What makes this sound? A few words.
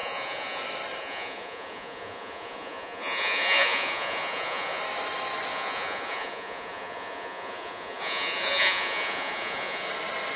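circular saw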